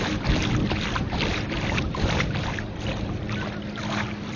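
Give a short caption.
Shallow sea water splashing and lapping at the shoreline close to the microphone, a continuous irregular crackling wash.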